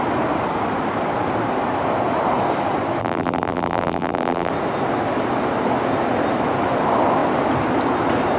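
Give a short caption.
Iveco fire engine's diesel engine running as the truck moves along the street.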